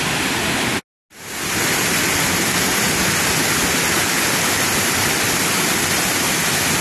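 Small rainforest waterfall and creek, the water rushing steadily. The sound cuts out briefly just under a second in, then another cascade's rushing fades back in, a little louder, and holds steady.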